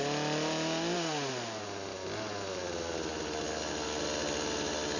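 Stihl MS180 two-stroke chainsaw engine running cold just after starting: the revs climb for about a second, then fall back and settle into a steady idle while it warms up.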